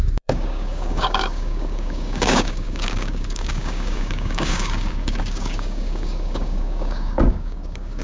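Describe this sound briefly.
Footsteps and handling noises: scattered short clicks, rustles and crinkles of paper.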